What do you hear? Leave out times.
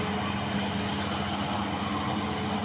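An engine running steadily at a constant speed, an even low hum that never changes pace.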